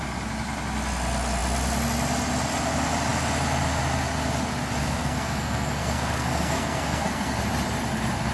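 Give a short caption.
Heavy earthmoving machinery's diesel engine running under working load.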